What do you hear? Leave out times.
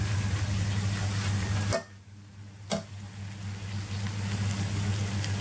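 Freshwater eel pieces and fresh green leaves frying in a metal wok.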